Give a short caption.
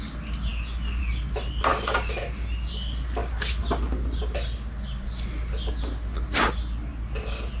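Birds chirping steadily in the background, with a few sharp clicks of small metal parts and tools handled on a workbench.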